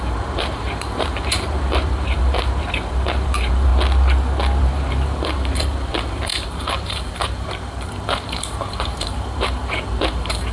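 Close-miked chewing of a mouthful of crunchy black and white sesame seeds: many small, sharp, irregular crunches and crackles, over a steady low hum.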